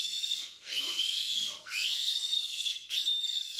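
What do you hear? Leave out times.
A piglet squealing while it is held and handled.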